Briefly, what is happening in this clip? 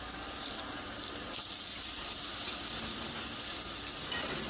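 Thick slabs of pork sizzling steadily on a tabletop Korean barbecue grill. A few sharp metal clicks stand out as tongs and scissors turn and cut the meat on the grill plate.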